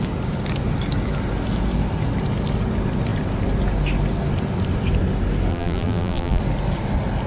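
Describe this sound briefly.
Cats eating dry kibble, with faint scattered crunching clicks over a steady low rumble.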